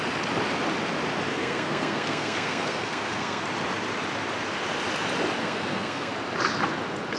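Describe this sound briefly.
Small sea waves washing onto a sandy beach: a steady surf hiss.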